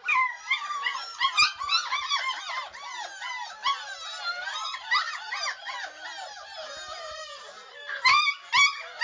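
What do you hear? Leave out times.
A litter of beagle puppies whining and yelping, many high cries overlapping and sliding up and down in pitch.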